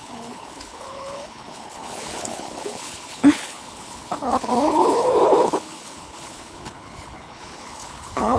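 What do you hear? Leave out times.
Brown hens calling.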